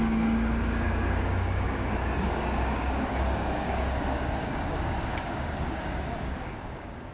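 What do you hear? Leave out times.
Street traffic with buses and cars passing, their diesel engines running.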